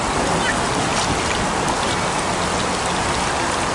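Small waves lapping and splashing at the edge of an estuary shore, over a steady low rumble.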